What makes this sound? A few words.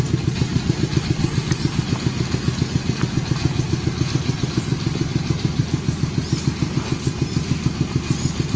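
engine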